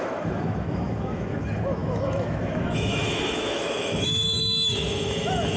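Indoor basketball arena ambience with crowd hubbub during a stoppage in play, then a steady buzzer-like tone starting about halfway in and holding for about three seconds, loudest near the end.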